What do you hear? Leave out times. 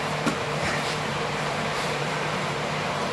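Steady low hum of a running electric fan, with a few faint soft knocks and scuffs of bodies shifting on the mats.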